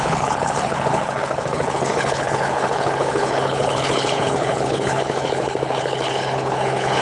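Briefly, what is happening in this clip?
Aircraft engine running steadily: a loud, low drone with a strong steady hum.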